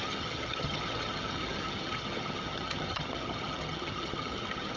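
Sleet falling steadily on the forest floor, a soft even hiss with scattered faint ticks of pellets landing, and one sharp click about three seconds in.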